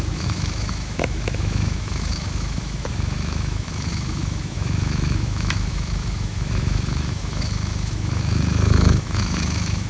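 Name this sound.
cat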